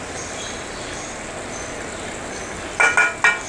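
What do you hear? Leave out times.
A plate clinking against a steel cooking pot as halved boiled eggs are tipped in.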